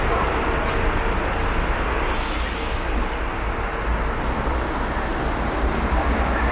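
Steady city traffic passing through a junction on wet roads, a continuous low rumble with road noise. A short high hiss cuts in a little over two seconds in.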